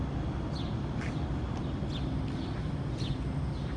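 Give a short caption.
A bird chirping repeatedly: about eight short, high, falling chirps at irregular intervals, over a steady low city hum.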